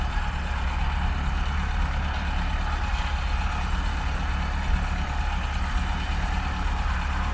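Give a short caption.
Kubota compact tractor's diesel engine running steadily at low speed while it pulls a row implement slowly across a field.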